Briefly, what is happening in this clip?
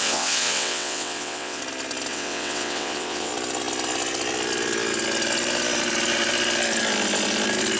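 Chinese 52cc two-stroke chainsaw with an 18-inch bar running hard and cutting through willow logs. Its engine pitch dips and recovers as the chain bogs in the wood.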